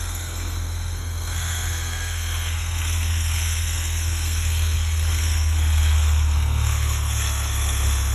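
Water spraying steadily from a garden hose nozzle onto soil and potato plants, a continuous hiss, with a steady low rumble underneath.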